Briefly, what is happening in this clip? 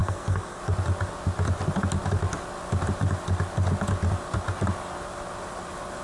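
Typing on a computer keyboard.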